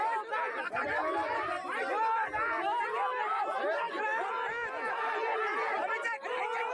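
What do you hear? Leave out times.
A crowd of people talking and shouting over one another at once, many voices overlapping without a break.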